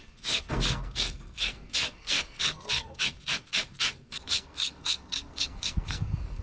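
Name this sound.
fish scaling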